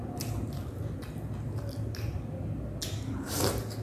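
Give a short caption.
Close-up mouth sounds of a person eating rice, potato and scrambled egg by hand.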